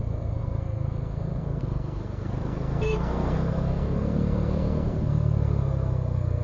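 Bajaj Dominar 400's single-cylinder engine running under way, with rushing wind noise; the engine note rises a little as the bike speeds up about three to five seconds in. A short, high beep sounds once, just after three seconds.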